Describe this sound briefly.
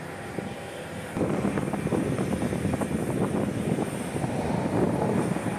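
Outdoor road ambience: motor traffic passing.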